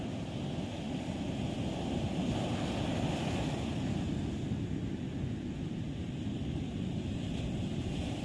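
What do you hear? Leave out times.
Sea surf on a sandy beach.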